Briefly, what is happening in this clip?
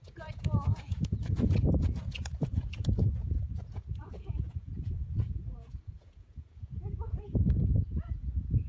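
Hoofbeats of a horse cantering on a longe line over sand footing.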